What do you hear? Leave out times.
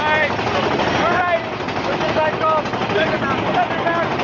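Riders on a mine-train roller coaster yelling and whooping in short, rising-and-falling cries over the steady rumble and wind rush of the moving ride.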